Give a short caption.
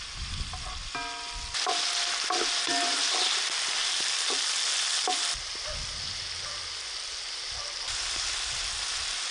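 Lard and diced smoked bacon sizzling as they fry in a large pan, stirred with a wooden spoon that clicks and knocks against the pan now and then.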